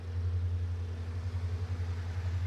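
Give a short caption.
EMD diesel locomotives running with a steady, heavy low rumble that swells and dips.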